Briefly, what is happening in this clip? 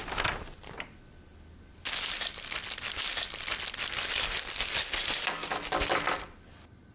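Cardboard box and packing material being handled and unpacked: irregular rustling, scraping and crinkling of cardboard, foam and plastic wrap, with sharp handling knocks.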